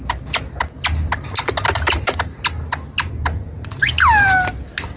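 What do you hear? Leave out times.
Indian ringneck parakeets in a wire cage.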